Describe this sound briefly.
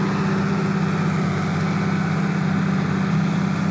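New Holland M135 tractor's diesel engine running steadily at about 1900 rpm under heavy load, pulling a single-furrow plough 60–70 cm deep.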